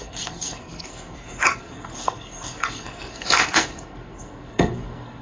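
A handful of quick spritzes from a fragrance spray bottle, each a short sharp hiss, the loudest two close together a little past the middle. A dull knock follows near the end.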